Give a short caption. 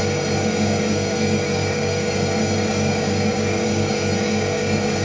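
A steady mechanical hum that holds level and pitch throughout.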